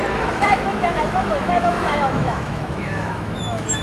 Fruits and vegetables wholesale market
Sony Hi-MD MZ-RH1 +Sony ECM-MS907